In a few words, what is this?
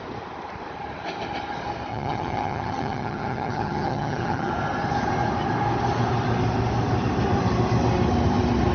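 freight train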